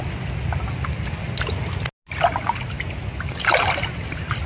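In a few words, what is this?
water splashing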